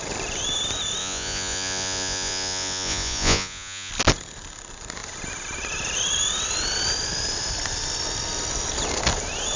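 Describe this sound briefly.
Onboard sound of an Ansmann SC4 radio-controlled short course truck driving over rough ground. Its electric motor whines up in pitch with each burst of throttle, and about five sharp knocks come as the truck bumps and lands.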